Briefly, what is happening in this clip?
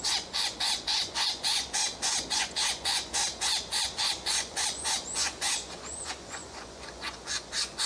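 European green woodpecker nestlings begging from the nest hole.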